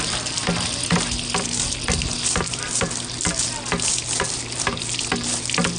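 An improvised rhythm built from everyday object sounds: sharp taps about twice a second over a steady crackling hiss like running water, with a low hum beneath.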